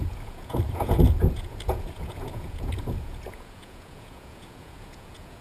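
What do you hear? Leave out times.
Splashing and irregular thumps and knocks against a plastic kayak hull as a swimming dog is hauled out of the water, in two bouts with a lull between.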